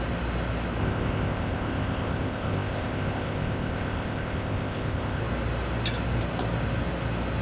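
Steady mechanical hum of running rooftop air-conditioning equipment, with a few light metallic clinks about five and a half seconds in.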